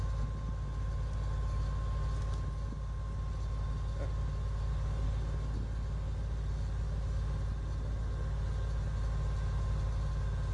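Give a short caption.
1999 GMC C6500 truck's 7.4-litre V8 gas engine idling steadily, with a thin steady whine over the deep engine note.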